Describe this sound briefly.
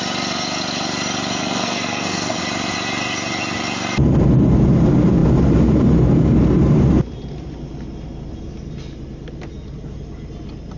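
Small engine of a riding rice transplanter running steadily while it plants a flooded paddy.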